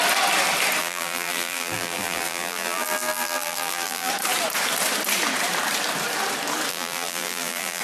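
Spectators applauding, the claps picking up about three seconds in and then fading, with crowd voices underneath.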